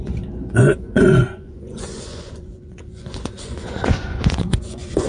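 Two short, throaty sounds from a person's throat, about a second in, followed by a few light clicks and rustles.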